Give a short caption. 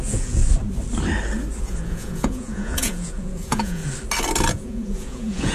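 A steel bricklaying trowel scraping and clinking against mortar and lightweight concrete blocks in short, irregular strokes, as mortar is cut off and pointed into the joints.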